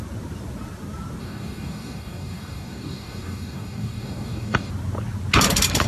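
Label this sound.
soccer ball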